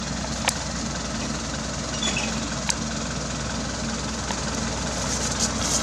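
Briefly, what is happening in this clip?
A steady low engine-like hum.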